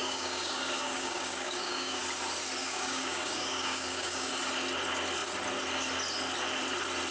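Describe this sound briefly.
Twin-shaft shredder running with a steady, even drone from its drive, its interlocking cutter discs turning and chewing small plastic pieces.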